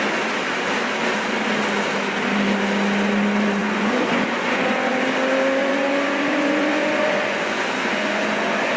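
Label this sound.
race car engine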